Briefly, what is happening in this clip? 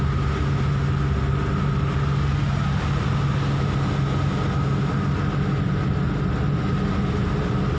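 Steady engine hum and road noise inside the cabin of a vehicle driving on a rain-soaked road, with a constant higher whine running through it.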